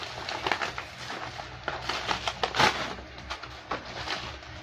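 Bubble wrap and plastic packaging crinkling and crackling in irregular bursts as a parcel is pulled open by hand, loudest just before three seconds in.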